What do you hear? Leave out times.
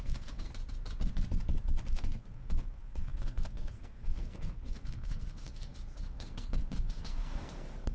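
Paintbrush dabbing and scrubbing acrylic paint onto a stretched canvas: runs of quick, light taps with short pauses between them.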